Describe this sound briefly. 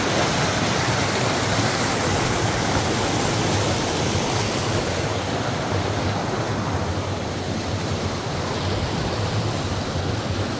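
River water rushing through a rocky cascade.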